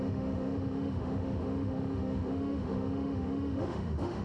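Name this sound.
race car engine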